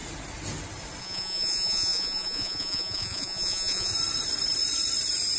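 Heavy freight train rolling past: a pair of electric locomotives followed by flat wagons loaded with steel coils, with a steady rumble of wheels on rail. About a second in it grows louder and a steady high-pitched whine and hiss come in.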